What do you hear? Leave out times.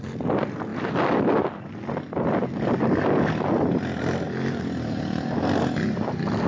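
Quad bike (ATV) engine revving as it climbs a steep sand dune.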